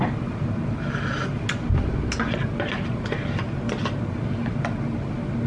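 Metal spoon clicking and scraping against a small cup: a scattered series of sharp ticks.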